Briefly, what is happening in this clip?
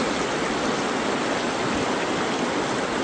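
Shallow, fast-flowing river rushing over rocks in rapids: a steady, unbroken rush of water.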